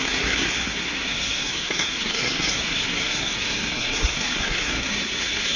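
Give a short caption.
Go-kart engine running steadily as the kart laps, heard on board.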